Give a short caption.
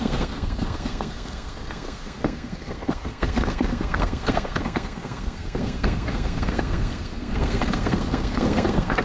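Orbea Occam mountain bike riding down a leaf-covered forest trail: knobby tyres rolling over dry leaves and dirt, with frequent rattles and knocks from the bike over bumps. Wind buffets the camera microphone with a steady low rumble.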